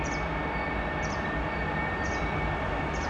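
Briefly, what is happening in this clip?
2TE116 twin-section diesel locomotive with its 16-cylinder 5D49 diesels running under power as it hauls a freight train, with a steady high whine, slowly growing louder as it approaches.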